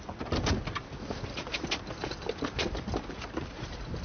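Car door being opened: two sharp latch clicks about half a second in, followed by faint scattered clicks and rustling.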